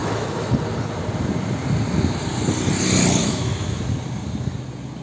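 Road traffic: a passing vehicle's engine hum dies away, leaving general traffic noise that grows quieter toward the end.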